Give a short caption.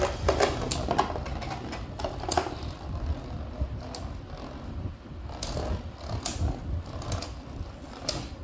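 Two Beyblade spinning tops whirring in a plastic stadium bowl: a low steady rumble of their tips on the plastic, broken by irregular sharp clacks as they knock into each other and the bowl.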